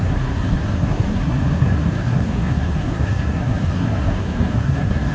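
Steady low rumble of a 2016 Ram 1500 EcoDiesel idling, heard inside the cab, with a faint steady high whine above it.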